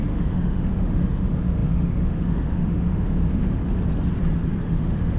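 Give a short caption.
Toyota LandCruiser 76 Series engine running steadily under load as the four-wheel drive tows its trailer through a shallow river crossing, the engine note shifting a few times along the way.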